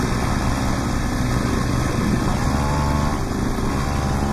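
Mini moto's small single-cylinder engine running steadily at low speed.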